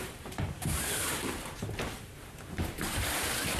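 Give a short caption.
Bamboo roll-up window blinds being pulled up by their cords: several rustling, sliding swishes, with footsteps and light knocks in between.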